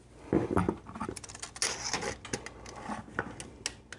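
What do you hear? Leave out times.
Handling noises of a curtain-rod bracket and pencil being worked against a drywall wall.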